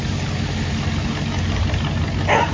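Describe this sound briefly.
Customized 1941 Ford's V8 engine running with a steady low rumble as the car idles and pulls away slowly.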